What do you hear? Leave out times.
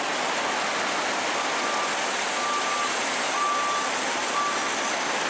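Heavy rain pouring down on a mountain road, a steady hiss, with the low drone of trucks and motorcycles crawling past.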